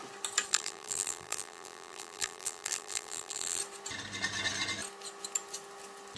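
Spatula and fork scraping and tapping against a stainless steel frying pan, chopping up a cooked omelette, in quick, irregular clicks and scrapes.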